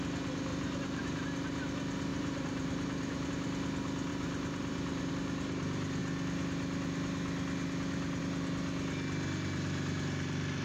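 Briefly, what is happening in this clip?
Engine-driven water-well drilling rig running steadily through borehole drilling.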